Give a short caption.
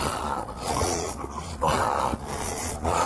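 Dog panting and snorting at close range.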